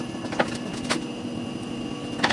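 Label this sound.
grooming tools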